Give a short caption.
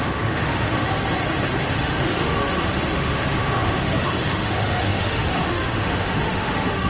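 Steady background din of a market street: a low engine-like rumble with voices faintly under it.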